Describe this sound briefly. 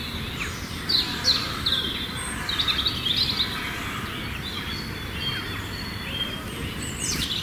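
Outdoor ambience of birds chirping: many short, high calls scattered throughout over a steady background hiss.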